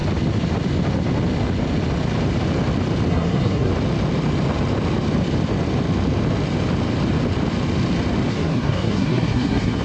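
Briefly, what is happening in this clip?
Aprilia RS 660's parallel-twin engine heard on board, under a steady rush of wind noise at speed.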